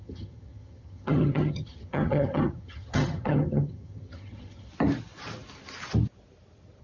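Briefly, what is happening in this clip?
Dishes, bowls and a vase being set down on a table one after another: a series of separate knocks and thunks.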